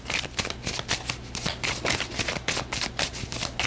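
A deck of tarot cards shuffled in the hands: a quick, irregular patter of card clicks and flicks.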